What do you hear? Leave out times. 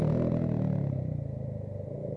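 Honda Grom MSX125's 125 cc single-cylinder four-stroke engine, breathing through a cheap aftermarket dual-outlet full exhaust, idles with an even putting beat.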